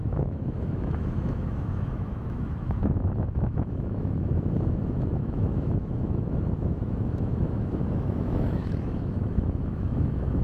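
Motorcycle riding along a road, its engine running steadily under a heavy rush of wind over the microphone.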